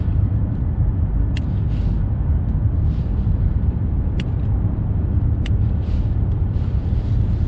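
Small scissors snipping the excess film off a PVA bag of pellets: a few sharp snips with soft plastic crinkling between them, over a steady low rumble.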